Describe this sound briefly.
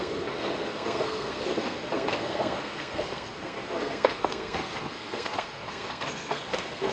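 Passenger train's wheels clattering and rattling over the rails as it rolls slowly into a station.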